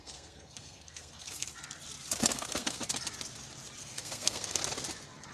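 Domestic pigeons cooing, with a burst of rustling noise starting about two seconds in.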